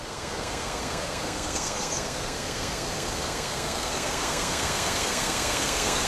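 Steady rushing outdoor noise, like a stream or waterfall, fading in from silence and slowly growing louder, with a few short high chirps about one and a half seconds in and again near the end.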